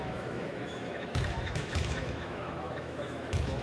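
A ball bouncing on a hardwood gym floor: a few separate thumps that echo in the hall, the first about one and a half seconds in and the last near the end.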